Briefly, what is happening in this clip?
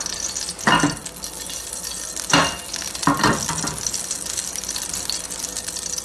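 Cumin seeds sizzling in hot oil in a small steel pan, the tempering (tadka) for a dal, a steady hiss broken by a handful of sharp clicks and knocks.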